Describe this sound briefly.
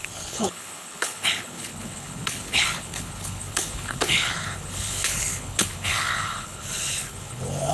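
A knife chopping into a fresh bamboo shoot: a string of sharp, separate chops, with rustling of the husk and dry bamboo leaves between them.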